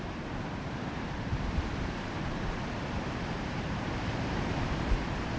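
Pacific surf washing and breaking over a rocky shore, a steady rushing noise, with wind buffeting the microphone in low rumbling gusts.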